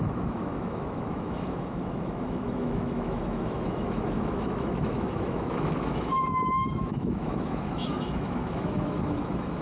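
Semi-truck tractor hauling an empty container chassis, its diesel engine running steadily as it drives past close by. About six and a half seconds in, a short high-pitched tone sounds for under a second.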